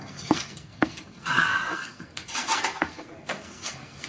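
Stone pestle knocking and grinding in a volcanic-stone molcajete: a run of sharp clicks with gritty scraping between them as garlic, chile and salt are ground for salsa.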